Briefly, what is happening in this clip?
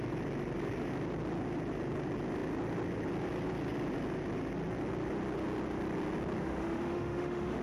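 Go-kart engine heard from a camera mounted on the kart, running loud throughout. Its pitch dips and rises as the kart works through the corners.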